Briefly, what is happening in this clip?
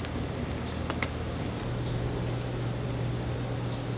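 Chef's knife cutting through crispy-skinned roast pork porchetta, with a few sharp clicks of the blade striking a plastic cutting board.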